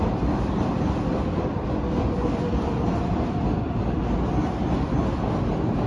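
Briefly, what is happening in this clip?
Kawasaki R188 subway train pulling out along the track.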